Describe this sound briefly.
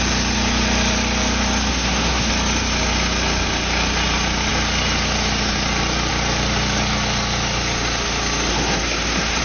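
Taiga band sawmill driven by a Honda GX390 single-cylinder four-stroke petrol engine, running steadily under load as its band blade cuts lengthwise through a log.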